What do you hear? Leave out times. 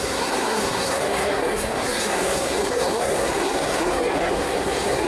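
Airbus A320's jet engines on final approach.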